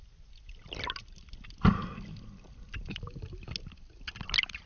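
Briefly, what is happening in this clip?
Water heard through an underwater camera.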